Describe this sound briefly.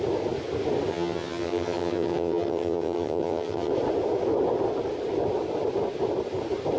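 Strong wind buffeting the microphone over breaking surf: a steady, dense rushing noise with no pauses.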